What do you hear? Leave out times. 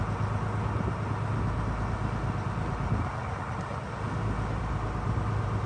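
Sport-fishing boat under way: the engine drones steadily under the rushing wash of the wake and the wind.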